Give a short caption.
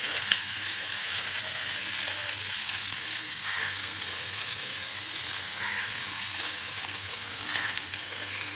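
Mashed rui fish filling frying in a little oil in a pan, sizzling steadily as it is stirred and scraped with a wooden spatula.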